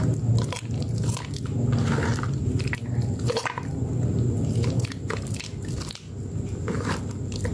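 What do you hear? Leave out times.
Hands squeezing and kneading soaked, mushy Dermythol Green soap and thick lather in a plastic basin: continuous wet squishing with dense crackling and popping of the foam.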